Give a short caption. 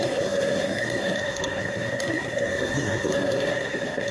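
Underwater ambience recorded by a diver's camera.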